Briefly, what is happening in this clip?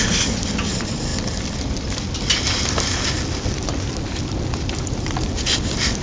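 Fire crackling inside a metal burn barrel: scattered sharp crackles and pops over a steady low rumble.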